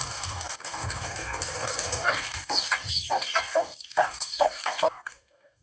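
Chickens clucking in a quick run of short calls, starting a little over one and a half seconds in, over a steady outdoor hiss.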